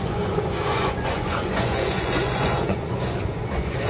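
A person slurping thin tonkotsu ramen noodles, a short loud slurp about four seconds in, over a steady low rumble of background noise.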